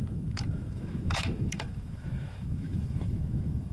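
Sharp metallic clicks and clacks of a scoped .308 Winchester rifle being handled and readied to fire: one click at the start, another about half a second later, then a louder pair about one and a half seconds in, over a steady low rumble.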